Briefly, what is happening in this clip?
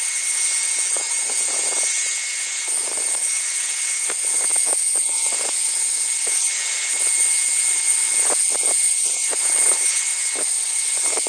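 Hand-held hair dryer running steadily, a continuous blowing hiss with a high whine, heating the glued laptop base cover to soften the adhesive. Over it come irregular short scraping strokes as a blade tool pries along the glued edge.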